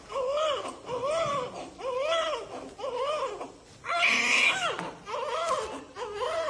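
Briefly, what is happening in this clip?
Infant crying in a steady run of short wails, each rising and falling in pitch.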